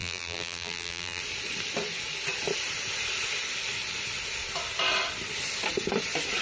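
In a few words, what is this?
sizzling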